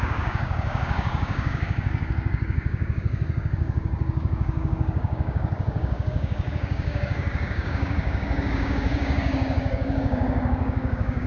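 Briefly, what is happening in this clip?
An engine running steadily, with a rapid, even pulsing.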